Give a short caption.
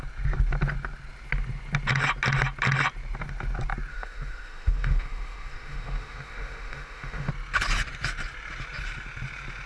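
Camera handling noise, with fingers rubbing and knocking against the microphone.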